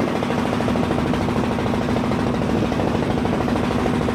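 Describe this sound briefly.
A boat's engine running steadily under way, a constant low drone with no change in speed.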